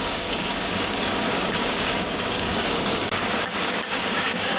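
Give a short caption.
Large aluminium cooking pot of pulao broth at a boil: a steady bubbling, hissing noise.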